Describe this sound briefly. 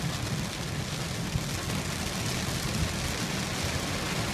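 Heavy rain falling on a car's roof and windshield, heard from inside the cabin.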